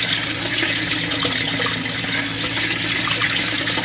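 Thin, steady trickle of water running from a stuck U-siphon's outlet pipe into the tank water. The siphon sits at equilibrium, draining only as fast as water flows in while it builds pressure, not yet fired.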